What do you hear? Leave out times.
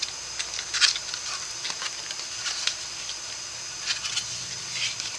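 Paper and cardstock rustling and sliding as the pages, flaps and tags of a handmade paper folio are handled, with scattered short soft taps, over a steady high hiss.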